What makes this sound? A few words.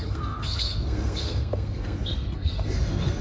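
bird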